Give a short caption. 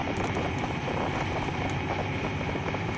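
Detroit Diesel Series 60 engine of an MCI D4500 coach, heard from on board, running with a steady note.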